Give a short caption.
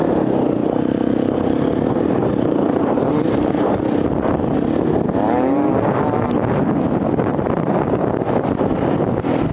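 Off-road enduro motorcycle engine running under load.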